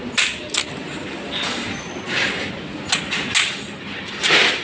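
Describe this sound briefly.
Plastic pins of a large pin-art board clicking as a hand presses into them and brushes across them, in a handful of irregular sharp clicks.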